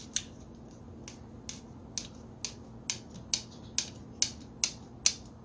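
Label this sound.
screwdriver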